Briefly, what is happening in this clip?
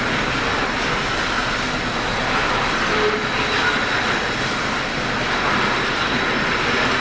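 Long line of loaded coal hopper wagons rolling steadily past, their wheels running on the rails, with a faint steady high-pitched whine.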